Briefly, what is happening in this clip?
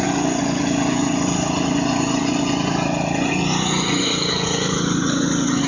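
Riding lawn mower's engine running steadily as it is driven through mud.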